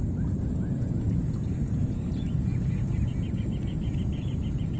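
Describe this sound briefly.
Outdoor field ambience: a steady low rumble under a continuous high, thin whine.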